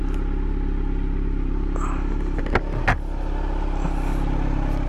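Kawasaki Z900's inline-four engine idling steadily. Two sharp clicks come close together about three seconds in.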